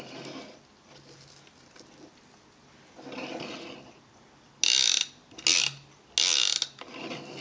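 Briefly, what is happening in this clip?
Homemade hard-drive centrepin reel spun by hand, its clicker rattling against the spool in several bursts of rapid clicking.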